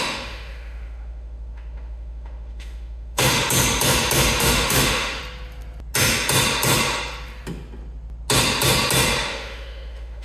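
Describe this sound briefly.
Hammer blows driving a T55 Torx socket onto a rounded-off brake mount bolt: sharp metal-on-metal strikes in bursts.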